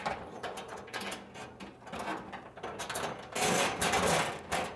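Through-bolts clicking and rattling as they are pushed through the corner holes of a flood-vent frame and the garage door panel, with scraping handling noise. Louder scrapes come about three and a half seconds in and again near the end.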